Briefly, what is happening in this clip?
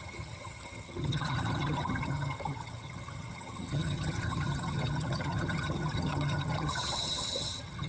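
Scuba diver breathing through a regulator underwater: a short hiss on each inhale and a low bubbling rumble on each exhale.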